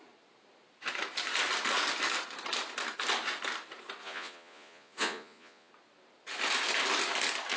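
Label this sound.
plastic bag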